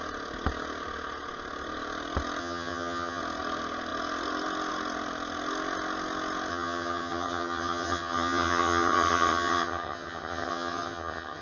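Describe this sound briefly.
ATV engine running under way.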